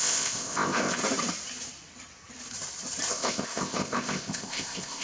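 Animal calls from a dog-and-monkey scuffle, coming in short bursts about half a second in and again in a longer run from about two and a half seconds in.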